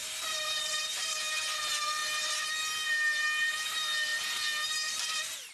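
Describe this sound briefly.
Electric random orbital sander running against a solid-pine cabinet door, a steady high whine with the hiss of the pad on the wood.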